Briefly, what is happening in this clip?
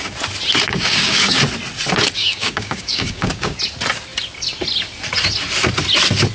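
Bamboo poles and split-bamboo slats knocking and clattering as they are handled and fitted into a bamboo frame.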